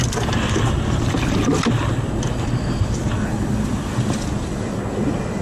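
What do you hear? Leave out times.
Wind rushing over the microphone and water lapping around a small boat.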